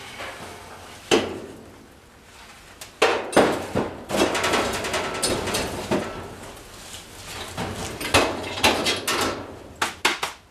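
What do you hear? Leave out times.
Irregular metal clanks and knocks of a wood stove's door and firebox as a cast-iron casting is handled in it.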